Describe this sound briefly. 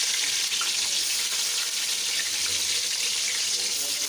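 Stuffed bitter gourds deep-frying in hot oil in an aluminium wok: a steady, loud sizzle with faint crackles, the oil bubbling hard around the freshly added gourds.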